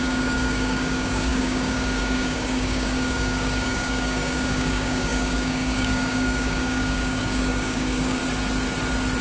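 Steady machine hum and hiss with a constant low drone and a fainter, higher steady tone, as from a fan or motor running nearby.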